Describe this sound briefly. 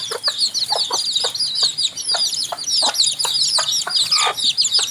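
Village hens (ayam kampung) clucking as they forage, over a constant chorus of chicks peeping in rapid short high notes.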